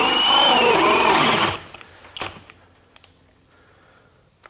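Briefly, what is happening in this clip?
FLEX 24V hammer drill in turbo mode, speed two, boring a 2 9/16-inch self-feed bit into a pressure-treated wooden post.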